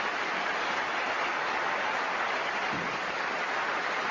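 Large tennis stadium crowd applauding steadily: a dense, even clatter of many hands clapping.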